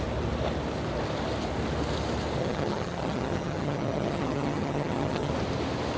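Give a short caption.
Motorboat engines running with a steady drone under the rush of waves and surf, and wind buffeting the microphone.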